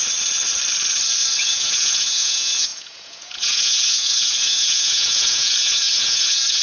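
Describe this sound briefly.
Electric hand mixer running, its beaters whisking egg white in a stainless steel bowl.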